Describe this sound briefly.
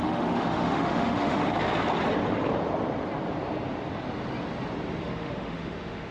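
A car driving past on the street.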